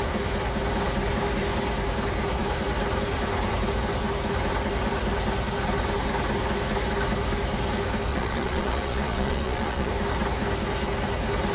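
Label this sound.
excavator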